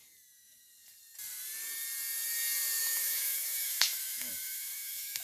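Small FPV quadcopter drone flying, its electric motors and propellers making a steady high whine that starts about a second in. A few sharp clicks cut through it later on.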